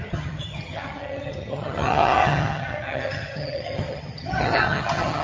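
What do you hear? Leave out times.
Indoor volleyball rally: the ball being struck, sneakers on the hardwood court and shouts from players and spectators.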